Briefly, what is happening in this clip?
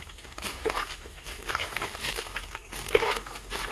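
Footsteps crunching through dry leaf litter and brushing past undergrowth: an irregular stream of crackles, snaps and rustles.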